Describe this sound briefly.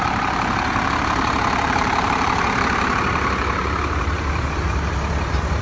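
A 2004 fire pumper truck's diesel engine idling with a steady low hum.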